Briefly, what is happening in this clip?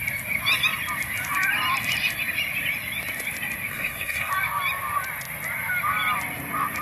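A flock of geese honking, many calls overlapping throughout.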